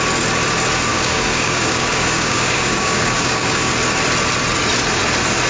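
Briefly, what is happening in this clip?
Farmtrac 60 Classic T20 tractor's diesel engine running steadily.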